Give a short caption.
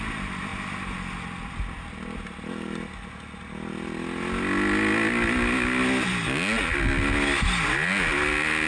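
Dirt bike engine revving on a motocross track, its pitch climbing and dropping with throttle and gear changes, louder in two long pulls. A few sharp knocks cut through it.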